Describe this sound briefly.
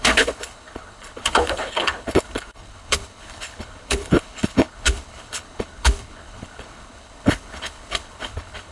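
Wood being chopped.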